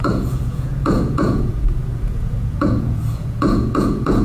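Stylus tip tapping on a tablet screen while handwriting: about ten light, irregular ticks, several of them close together near the end.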